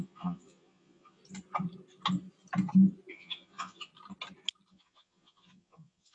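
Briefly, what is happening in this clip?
Computer mouse clicks.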